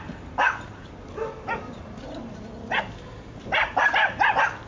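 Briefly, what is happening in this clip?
Dog barking repeatedly: short, sharp barks, sometimes single and sometimes in quick runs of several, with pauses between.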